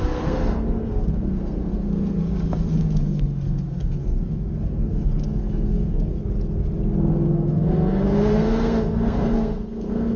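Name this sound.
car engine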